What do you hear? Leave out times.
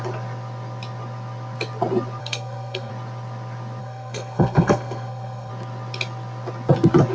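Computer mouse clicks and a few keyboard keystrokes, short sharp clicks, some in quick pairs, coming at irregular intervals over a faint steady electrical hum.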